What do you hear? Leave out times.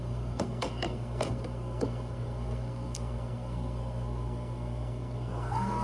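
Breville touchscreen espresso machine just switched on to warm up: a few sharp clicks as its portafilter is handled.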